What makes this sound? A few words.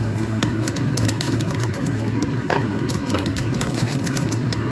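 spoon in glass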